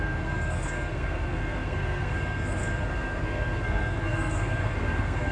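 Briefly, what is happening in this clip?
CSX freight train running out of sight.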